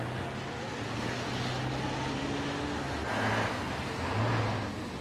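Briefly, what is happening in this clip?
City street traffic: a steady rush of passing cars with a low engine hum.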